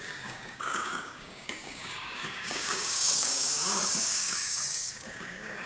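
Singers in a contemporary vocal sextet making hissing and breathy noises with their voices instead of sung notes. A long, loud hiss runs from about two and a half seconds in to just past five, after shorter breath sounds and a couple of sharp clicks.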